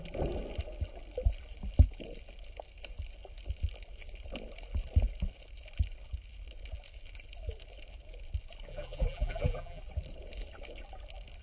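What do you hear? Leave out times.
Muffled underwater noise picked up by a camera held below the surface: a steady water wash with many irregular low thumps and knocks.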